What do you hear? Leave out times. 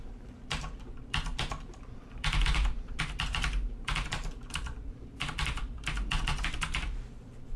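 Typing on a computer keyboard: quick bursts of keystrokes separated by short pauses.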